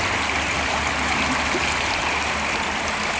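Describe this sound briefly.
Shallow rocky river running steadily, with a few small splashes from a dog wading through it.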